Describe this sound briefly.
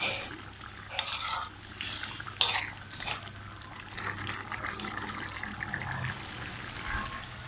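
Chilli sambal simmering faintly in a wok while a utensil stirs and scrapes through it.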